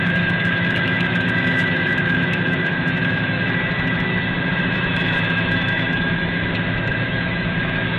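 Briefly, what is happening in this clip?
Type 74 main battle tanks driving, their air-cooled V10 diesel engines running with a steady high whine over a low drone, slowly fading as they move off.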